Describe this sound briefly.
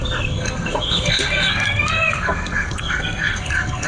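Chickens clucking steadily, with a stream of short chirping calls and a few light clicks.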